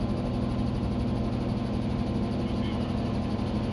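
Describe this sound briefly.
Robinson R44 helicopter in fast, low forward flight, heard from inside the cabin: a steady drone of the piston engine and rotors.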